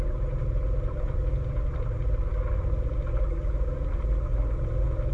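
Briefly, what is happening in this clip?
Small boat's motor running steadily, a low rumble with a constant hum.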